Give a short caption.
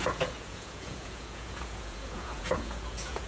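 Eggplant being cut with a kitchen knife and the chunks dropped into a stainless-steel bowl: scattered knocks and clinks.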